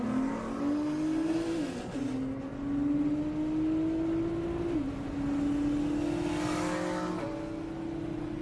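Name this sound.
car engine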